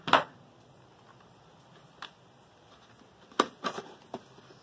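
A few light clicks and taps from handling craft materials on a work table: one about half a second in, then a small cluster near the end.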